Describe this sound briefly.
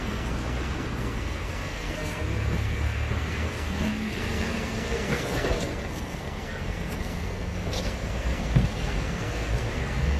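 Street traffic noise: a steady low rumble of vehicles on the road alongside.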